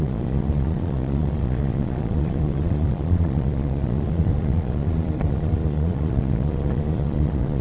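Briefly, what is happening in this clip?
Steady cabin roar of an Airbus A319-111 on final approach, its CFM56 engines and the airflow over the extended flaps and slats heard through the fuselage.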